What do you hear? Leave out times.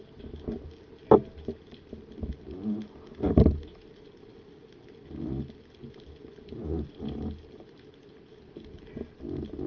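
Muffled underwater noise through an action camera's housing.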